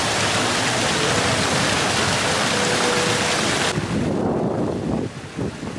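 Water of Bernini's Fountain of the Four Rivers splashing into its stone basin: a steady, loud rush that cuts off suddenly about three and a half seconds in, giving way to a quieter, uneven outdoor noise.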